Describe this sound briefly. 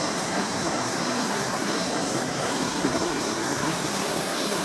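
Steady turbine rush and whine around a parked Boeing 737-500 during ground handling.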